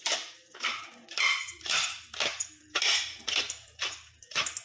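Wooden pepper mill being twisted to grind peppercorns: a run of short dry rasping grinds, about two a second.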